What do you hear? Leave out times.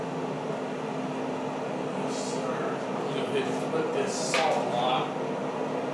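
Pellet grill's combustion fan running with a steady hum while the grill is up to heat.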